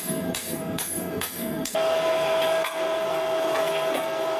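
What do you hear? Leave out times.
Smith's hand hammer striking a handled punch on hot iron over an anvil: a few scattered blows.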